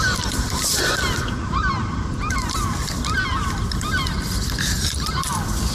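A flock of birds calling, many short calls repeating and overlapping, over a steady low outdoor hiss. A few sharp clicks stand out, the loudest near the end.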